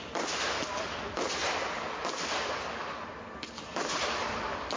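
Fireworks going off: a run of sharp reports roughly a second apart, each trailing off in a fading hiss.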